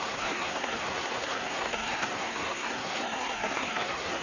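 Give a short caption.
Rain falling steadily: an even, unbroken hiss with no let-up.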